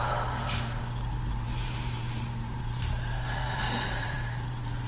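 A woman's faint breathing while she holds a stretch: a few soft breaths over a steady low hum.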